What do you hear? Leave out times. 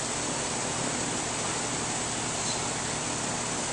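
A steady ventilation-like hum runs throughout.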